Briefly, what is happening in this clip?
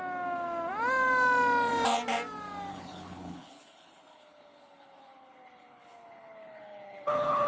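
Fire apparatus sirens.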